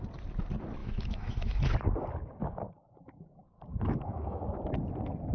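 Sea water splashing and sloshing against a waterproof action camera as a swimmer moves through it, with some wind on the microphone. About three seconds in it drops away, then comes back duller and muffled as the camera goes underwater.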